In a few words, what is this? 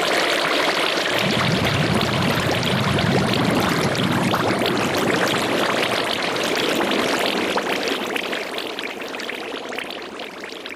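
water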